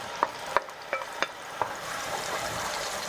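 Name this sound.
frying food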